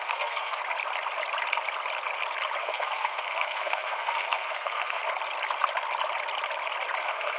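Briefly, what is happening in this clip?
Small rocky stream splashing and trickling over stones in a little cascade, a steady rush of water.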